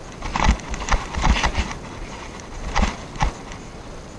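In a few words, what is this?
bicycle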